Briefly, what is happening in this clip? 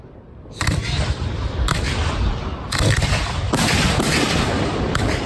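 Fireworks display: aerial shells bursting in a rapid run of sharp bangs.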